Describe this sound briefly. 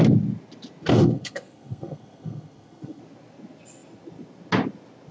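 Five dull knocks or thumps at uneven intervals.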